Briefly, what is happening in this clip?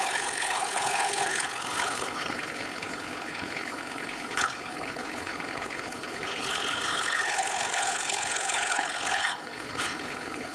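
Scroll saw running, its reciprocating blade cutting a narrow slot in a thin wooden blank.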